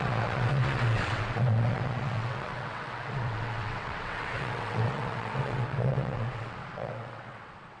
Under the motorway, Hamm, Germany - Freeway Drums...
… a bridge under the A1 motorway over the “Datteln-Hamm-Kanal”. I’ve often stopped over just for listening… and made dozens of recordings here; some of the recordings were woven together as the “bass-line” and eighth monologic “narrator” in the radio piece FREEWAY MAINSTREAM broadcast by Studio Acoustic Arts WDR3 in 2012.